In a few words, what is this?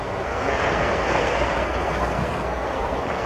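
sea waves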